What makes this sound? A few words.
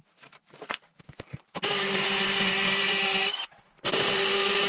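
drill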